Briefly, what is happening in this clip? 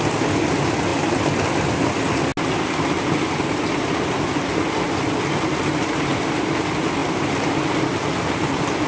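Heavy rain falling steadily on a roof and the yard, with water streaming off the roof edge: a loud, even hiss.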